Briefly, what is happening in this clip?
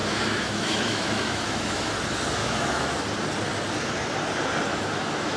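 Steady road traffic noise with a low engine hum from vehicles running nearby.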